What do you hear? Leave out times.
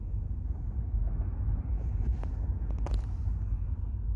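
Low rumble of road and traffic noise heard from inside a moving Maybach limousine.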